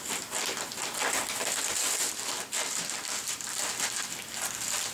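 Christmas wrapping paper crinkling and tearing in irregular bursts as a black Labrador retriever chews and pulls at it, loudest about two seconds in.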